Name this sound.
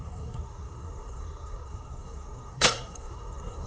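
gunshot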